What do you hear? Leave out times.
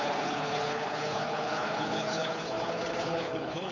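Several four-cylinder tuner-class race cars running laps on a dirt oval. Their engines overlap, rising and falling in pitch as the cars accelerate and lift.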